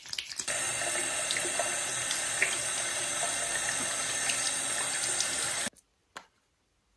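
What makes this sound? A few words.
water tap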